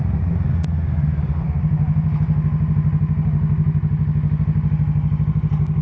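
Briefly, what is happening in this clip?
Motorcycle engine under way, heard from the rider's helmet microphone: it holds steady revs for a long stretch.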